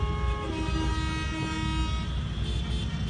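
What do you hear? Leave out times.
Vehicle horns of a column of off-road vehicles honking over and over, in short toots and longer blasts of differing pitches, over the steady running of engines.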